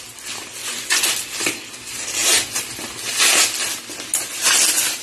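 Plastic mailer bag and packing tape being torn open by hand: crinkling and ripping plastic in irregular bursts about a second apart, with one sharp snap a little past three and a half seconds in.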